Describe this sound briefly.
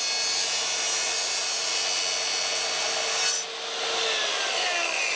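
Makita plunge track saw cutting plywood along its guide rail.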